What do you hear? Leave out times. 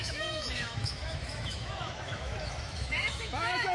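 Basketball game sounds in a large gym: a ball bouncing on the hardwood floor amid the shouts and chatter of players and spectators, with voices rising at several moments.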